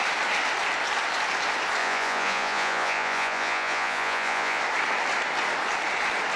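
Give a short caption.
A large audience applauding, a dense steady clapping that holds unbroken throughout.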